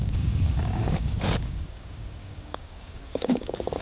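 Low wind rumble on the microphone for the first couple of seconds, then a single sharp click of a putter tapping a golf ball about two-thirds in, and a short cluster of clicks near the end as the ball goes into and is taken out of the cup.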